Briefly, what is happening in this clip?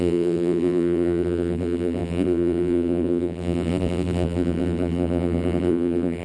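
Yamaha Blaster's single-cylinder two-stroke engine, heard from on board while the quad is ridden along a dirt trail. It revs up and down over and over, its pitch repeatedly climbing and falling with the throttle.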